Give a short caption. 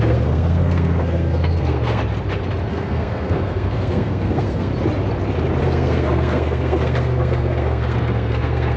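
Wrecker towing a pickup down a rocky dirt trail: a steady low rumble of engine and tyres on gravel.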